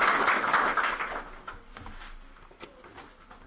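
Audience applauding, the clapping dying away about a second in, then a few scattered claps and knocks with a low thump near the end.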